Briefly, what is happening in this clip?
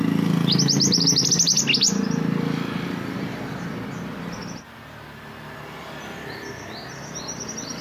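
Caged male minivet (mantenan) singing.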